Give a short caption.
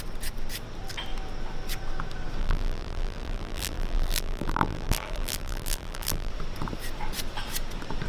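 Small knife slicing shallots in the hand.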